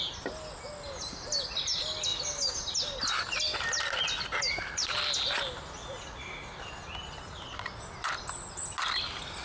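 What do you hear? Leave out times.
Songbirds chirping and singing continuously. Over them come a few sharp clicks and knocks from handling a Trangia spirit stove, its burner and a matchbox.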